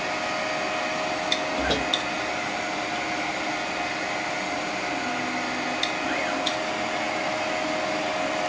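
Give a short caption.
Multi-colour 3D printer running a print: a steady mechanical whine of stepper motors and cooling fans.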